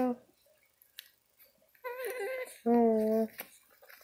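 A woman's voice making short wordless hums, three of them, with a near-silent gap broken by a couple of faint clicks.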